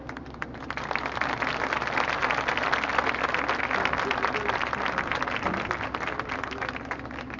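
Audience applauding, swelling about half a second in and fading away near the end.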